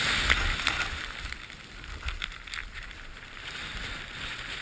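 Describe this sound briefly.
Rushing hiss of a rider carving through deep powder snow, swelling and fading with each turn, with wind rushing over the body-worn camera's microphone.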